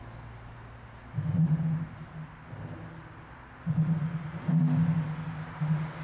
under a bridge in Kiel
unusual harmonic knocking sound as cars pass the road above. thanks to Ramona for showing me this space.